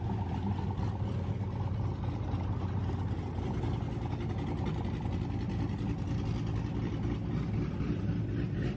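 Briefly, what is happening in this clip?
Loud performance-car engines idling and revving as cars roll slowly past.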